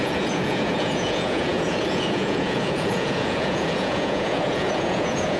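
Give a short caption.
Freight train rolling past at speed, a loud steady noise of wheels running on the rails.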